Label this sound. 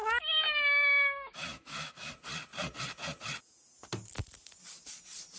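cat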